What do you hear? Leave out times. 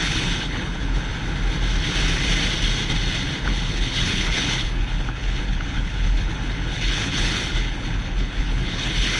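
Yamaha YZF-R6 inline-four sport bike riding at speed, heard as a steady rush of wind over the camera's microphone with the engine underneath.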